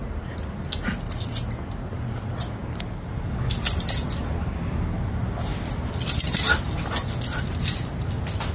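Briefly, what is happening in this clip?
Husky moving about the yard.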